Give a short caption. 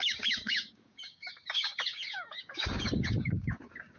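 A flock of rose-ringed parakeets calling with high screeches and rapid chatter, with several bursts of wing flapping as birds take off and land.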